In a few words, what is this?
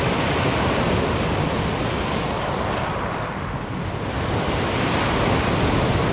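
surf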